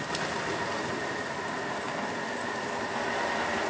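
Thermomix blending at high speed, its blade churning a frozen cream and condensed-milk mixture into creamy ice cream: a loud, steady grinding rush over a high motor whine.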